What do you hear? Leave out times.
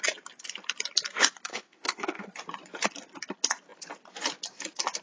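Small plastic mini figures and their plastic packaging clicking and clattering as they are dumped out and handled: many quick, irregular light clicks.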